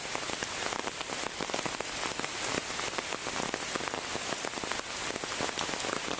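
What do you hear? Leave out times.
Heavy tropical rain pouring down onto foliage and roofs: a dense, steady hiss full of countless individual drop hits.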